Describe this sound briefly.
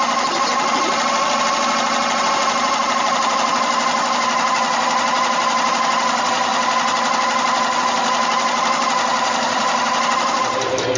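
Electric sewing machine running steadily, stitching coils of cotton clothesline rope together: a constant motor whine over a fast, even run of needle strokes.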